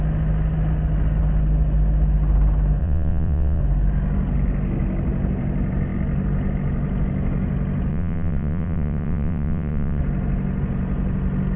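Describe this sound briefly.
A steady engine hum running at an even speed.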